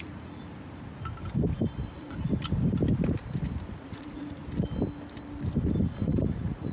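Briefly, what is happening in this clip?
Light metallic clinks and jingles of chrome acorn lug nuts being turned onto the wheel studs by hand, with two stretches of duller handling noise.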